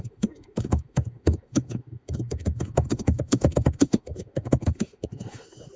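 Typing on a computer keyboard: a quick, irregular run of keystrokes, with a brief pause about one and a half seconds in.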